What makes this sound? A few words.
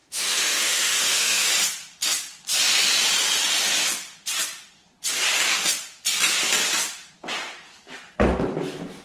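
spray gun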